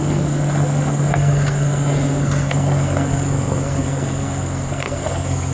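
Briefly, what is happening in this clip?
Insects shrilling steadily in one high, thin, unbroken band, over a low steady hum and a few faint scattered clicks.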